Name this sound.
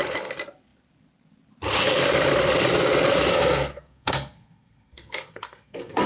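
sewing machine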